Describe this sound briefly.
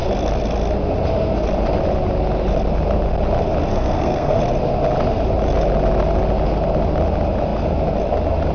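Volvo 8900LE city bus driving, with a steady engine and road rumble.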